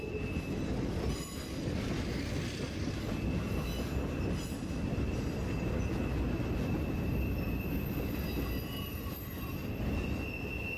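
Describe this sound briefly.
Freight cars of a mixed manifest train rolling past close by: a steady rumble of steel wheels on rail.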